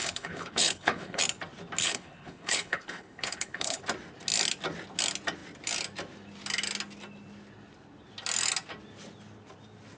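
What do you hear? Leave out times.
Hand socket ratchet clicking in repeated runs of strokes as the lower mounting bolt of a rear shock absorber is run down. A few metal clinks of tools come first.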